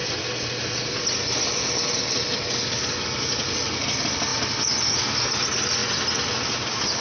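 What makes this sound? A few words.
clay mixer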